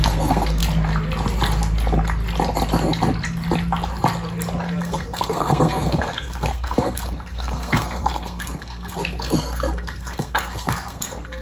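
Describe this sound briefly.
Pug lapping water from a plastic bowl: a long run of quick, small wet laps.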